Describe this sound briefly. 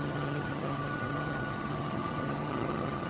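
Hyster 90 propane fork truck running, with a steady high whine over the engine hum as its double mast raises the forks to full height.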